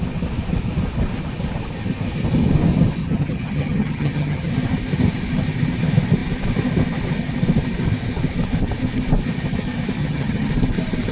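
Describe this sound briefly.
Passenger train running at speed, heard from an open coach doorway: a steady rumble and rattle of wheels on rail, with wind buffeting the microphone.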